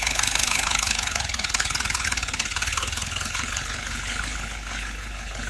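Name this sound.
car engine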